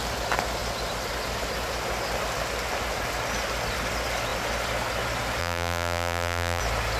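Shallow mountain stream running over rocks: a steady rush of water, with a low rumble underneath.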